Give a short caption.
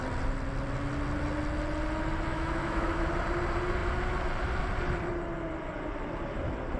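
Lyric Graffiti electric bike's motor whining while riding, its pitch rising and falling as the bike speeds up and slows down, over wind rumble on the microphone.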